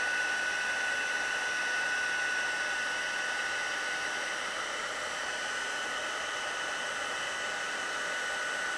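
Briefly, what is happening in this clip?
Handheld embossing heat tool running steadily, blowing hot air to melt gold embossing powder on a stamped paper label: an even fan rush with a thin steady whine.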